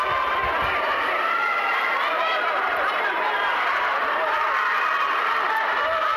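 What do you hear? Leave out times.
Boxing arena crowd shouting and cheering without pause, many voices overlapping into an indistinct din, with scattered low thumps.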